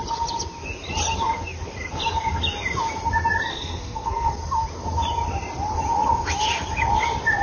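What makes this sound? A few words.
animal calls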